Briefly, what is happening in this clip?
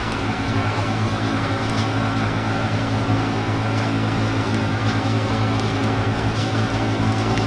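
Steady machine hum: a low drone with several steady higher tones above it.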